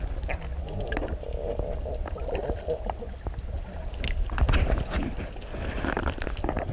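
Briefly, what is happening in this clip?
Muffled underwater water sound heard through a GoPro's waterproof housing.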